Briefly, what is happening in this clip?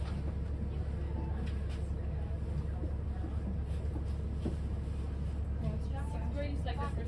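City bus cabin while the bus stands still.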